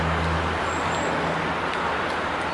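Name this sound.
engine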